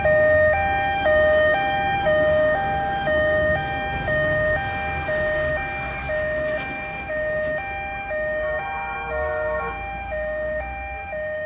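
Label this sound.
ambulance siren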